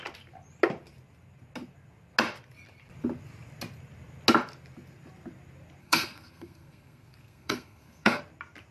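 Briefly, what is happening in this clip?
Handmade steel axe, its blade cut from a motorcycle brake disc, chopping into a tree branch laid on a wooden block: about a dozen sharp blows at an uneven pace, with lighter knocks between.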